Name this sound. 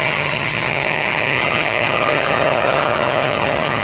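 vehicle engine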